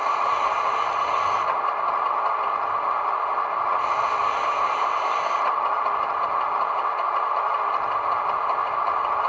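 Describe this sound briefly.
ESU LokSound 5 sound decoder in a Jouef HO model of the SNCF X4700 diesel railcar, playing a steady diesel engine idle through the model's small speaker, thin and mid-pitched.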